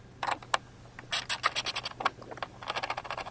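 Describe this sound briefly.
Hands working on plastic trim, wiring and the rear light fittings inside a car's boot: scattered clicks, scrapes and short irregular bursts of rattling.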